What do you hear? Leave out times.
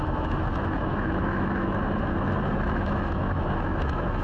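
Slingshot race car's engine running, heard from inside the cockpit, its pitch drifting up and down as the throttle changes.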